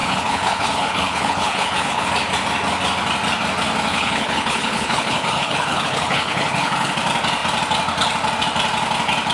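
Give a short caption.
Harley-Davidson Forty-Eight's 1200 cc air-cooled V-twin idling steadily.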